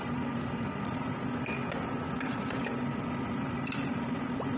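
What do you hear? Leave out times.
Steady hum of a laminar air flow cabinet's blower, with light clinks of glass petri dishes and tools being handled.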